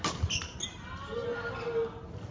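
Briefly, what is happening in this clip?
Badminton rally in a large gym: several sharp racket hits on the shuttlecock.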